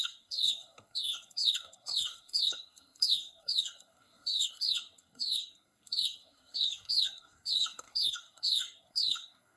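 Red junglefowl chick peeping in distress, a steady run of short, high peeps about two a second, each falling in pitch: a lost chick calling for its hen, used as a lure call for hunting jungle fowl.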